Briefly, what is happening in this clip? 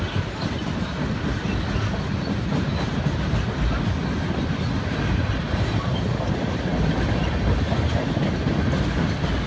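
Loaded railroad tank cars of a freight oil train rolling past at nearly 60 mph: a steady rumble with wheels clicking over the rail joints.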